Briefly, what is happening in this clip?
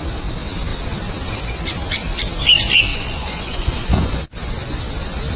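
Small birds calling at a nest.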